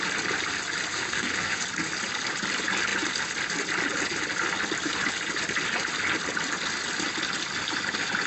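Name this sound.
running water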